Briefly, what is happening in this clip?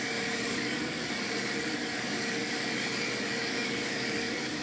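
Hyundai Robex 210W-9S wheeled excavator's diesel engine and hydraulics running steadily under digging load, a constant hum with a steady whine on top.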